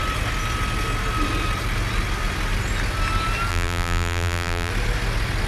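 Engines of a slow-rolling ambulance and fire truck running with a steady low rumble at walking pace.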